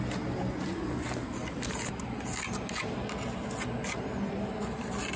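Pencil scratching and small clicks as a line is marked on a dried coconut shell and bamboo workpiece, over a faint low hum, with a couple of sharper ticks about halfway through. The sound cuts off abruptly near the end.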